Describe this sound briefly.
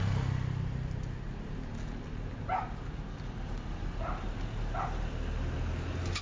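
Street traffic: a motorcycle passes close.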